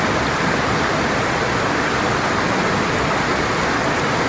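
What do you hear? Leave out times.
Steady rushing of a shallow stream flowing over rocks, even and unchanging.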